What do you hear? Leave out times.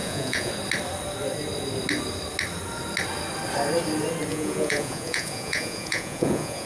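Key taps on a phone's on-screen touchscreen keyboard while a password is typed: about a dozen short, sharp clicks at uneven spacing, some in quick runs and some after pauses.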